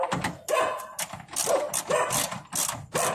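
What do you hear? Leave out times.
A dog barking and whining, with short barks early on giving way to long wavering bouts, mixed with scattered sharp clicks and knocks.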